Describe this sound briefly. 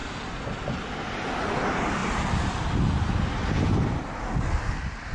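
Wind rushing over the microphone of a vehicle moving at motorway speed, over steady road noise.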